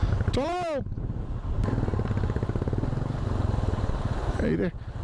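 Motorcycle engine running at low revs with a steady, rapid firing pulse, creeping through a rocky stream crossing; a man shouts once about half a second in and calls out again near the end.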